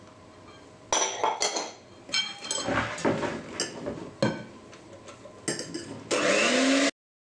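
A run of sharp clicks and knocks as an electric hand mixer is handled and its beaters are set into a glass bowl of batter. Near the end the mixer's motor switches on and whines up in pitch, then cuts off suddenly after under a second.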